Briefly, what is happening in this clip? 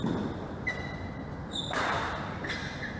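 Badminton rally.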